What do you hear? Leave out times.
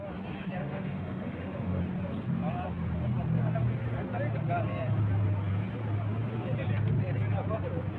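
Busy city traffic noise with people talking nearby.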